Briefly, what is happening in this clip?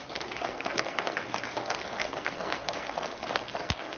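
An audience of children applauding.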